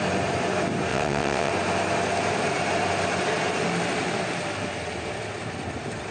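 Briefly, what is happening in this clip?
Boat engine running steadily at low power, easing off a little.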